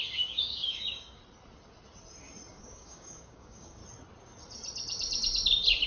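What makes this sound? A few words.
wildlife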